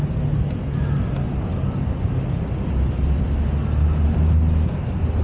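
Low engine rumble of a motor vehicle, growing stronger about halfway through.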